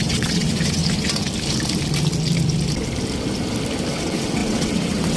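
Cornflake-coated chicken pieces deep-frying in hot oil in a large iron kadhai: a steady sizzle with fine crackling.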